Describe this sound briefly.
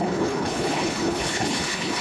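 Freight train cars rolling past: tank cars, boxcars and covered gondolas, with a steady rumble of wheels on rail and high wheel squeals that come and go.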